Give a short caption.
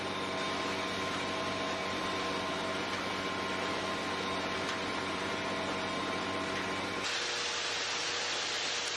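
Diesel engine of the concrete truck running steadily at high revs while concrete is discharged.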